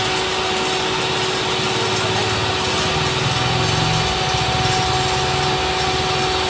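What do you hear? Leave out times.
Electric power saw cutting wooden cabinet board, running with a steady whine.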